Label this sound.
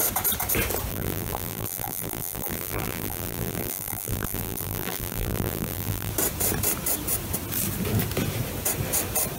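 pencil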